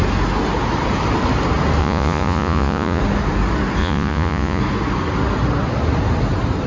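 Steady city road traffic: an even wash of engine and tyre noise from cars and trucks on a busy avenue.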